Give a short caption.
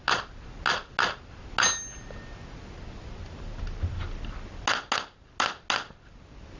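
Handgun shots fired in quick pairs: two pairs.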